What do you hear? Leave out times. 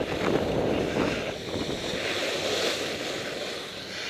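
Wind buffeting the camera microphone and skis sliding over packed snow during a downhill run.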